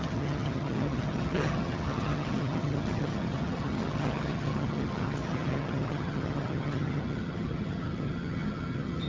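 Steady low mechanical hum and rumble of an indoor hall, with an even hiss over it, and a single sharp knock about a second in.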